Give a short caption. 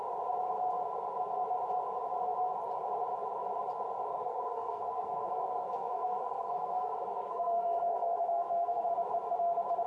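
Yaesu FT-736 receiver on 6-metre CW at 50.105 MHz, giving out a weak Morse code tone from the station 3B9FR, heard in band hiss through a narrow CW filter.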